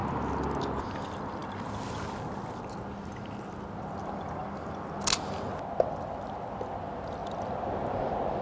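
Lemon and lime halves squeezed by hand through a small mesh strainer into a glass jar: faint wet squishing, with one brief tap about four and a half seconds in.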